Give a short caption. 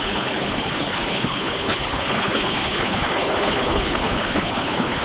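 Rushing white water of river rapids, a steady dense noise of churning water close to the microphone.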